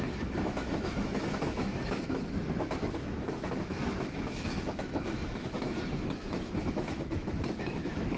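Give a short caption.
Passenger train coaches passing close at speed, their wheels clattering steadily over the rail joints in a continuous clickety-clack.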